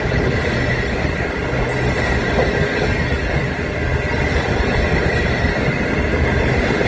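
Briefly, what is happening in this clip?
Long passenger train of stainless-steel carriages rolling past close by: steady wheel-on-rail rumble and clatter.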